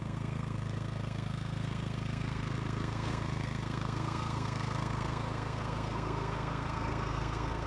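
Craftsman M430 twin-blade self-propelled gas lawn mower, its engine running loud and steady under load as it climbs a slope of loose dirt. The sound cuts off abruptly at the end.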